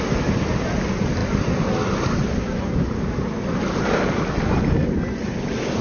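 Small surf breaking and washing up a sandy beach, with wind buffeting the microphone.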